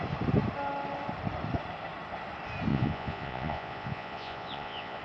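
Rumble of a receding express train hauled by a WAP-4 electric locomotive, with irregular low thumps. About half a second in, a faint distant horn sounds briefly, and a few short high chirps come near the end.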